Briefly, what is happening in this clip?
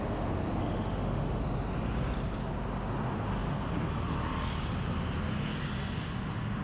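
Street traffic close by: small motorcycle engines and a motorcycle tricycle running as they pass, with cars going by, a steady loud rumble that swells as each vehicle passes.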